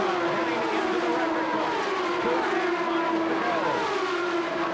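Turbocharged Indy cars at racing speed. Several engine notes fall in pitch one after another as cars scream past, over a steady high engine drone that holds throughout.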